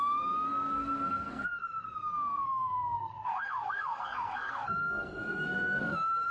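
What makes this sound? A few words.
siren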